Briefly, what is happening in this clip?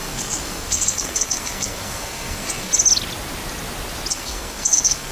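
Eurasian blackbird fledgling begging to be fed by the adult male.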